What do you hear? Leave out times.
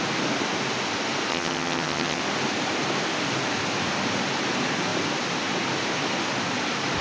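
A steady, even hiss with no other sound standing out.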